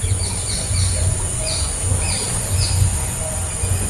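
Outdoor ambience: a steady high-pitched insect drone with small birds giving short, falling chirps over and over, and a low rumble underneath.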